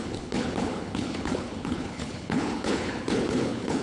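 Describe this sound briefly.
Heavy battle ropes whipped in alternating waves, slapping the rubber gym floor in a fast, continuous run of slaps.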